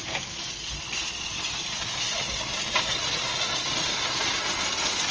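Metal shopping cart rolling over a concrete sidewalk: a steady rolling rumble with a few light clacks.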